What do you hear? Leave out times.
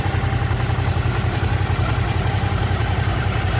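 Suzuki V-Strom 650XT's 645 cc V-twin engine idling steadily.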